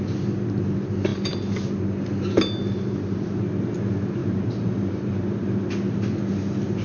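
A few light clicks and one sharper metallic clink with a short ring about two and a half seconds in, as florist's secateurs are handled and set against hard surfaces, over a steady low hum.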